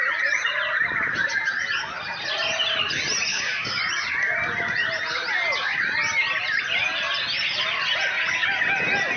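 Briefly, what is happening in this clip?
White-rumped shama singing a continuous, fast stream of varied whistled notes that rise and fall in pitch.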